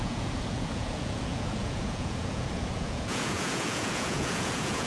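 A waterfall and its white-water rapids rushing: a steady wash of water noise that becomes suddenly louder and hissier about three seconds in.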